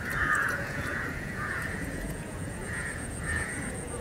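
Crows cawing: a string of short, harsh caws, several close together at first, then a pause, then a few more.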